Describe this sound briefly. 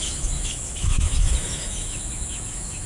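Outdoor insect chorus: a steady high-pitched chirring.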